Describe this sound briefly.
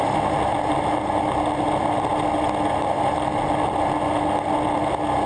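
Yamaha WaveRunner personal watercraft running at speed, its engine and jet drive a steady drone with one steady whine, under a loud rush of water and wind.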